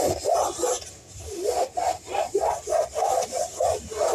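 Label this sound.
floor wiping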